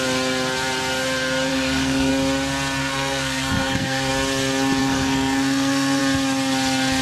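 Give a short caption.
Quadcopter drone's electric motors and propellers buzzing steadily as it flies, a constant hum whose pitch wavers slightly.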